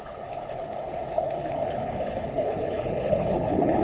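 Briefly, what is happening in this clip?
Muffled, churning water and bubbles heard underwater through a camera's waterproof housing.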